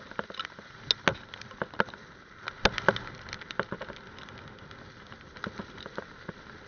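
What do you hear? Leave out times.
Mountain bike riding over a wet, muddy gravel trail.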